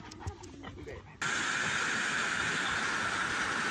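Steady rush of fast-flowing floodwater, starting suddenly about one and a half seconds in, after a few faint short sounds.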